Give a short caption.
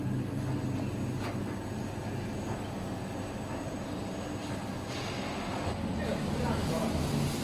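Foil coating machine line running: a steady machine hum and rolling noise from its rollers and drives, with a thin high whine over it and a few sharp clicks.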